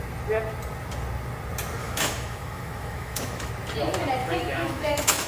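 Steady low roar of the hot shop's gas-fired glass furnace and burners, with two sharp clicks, one about one and a half seconds in and one near the end.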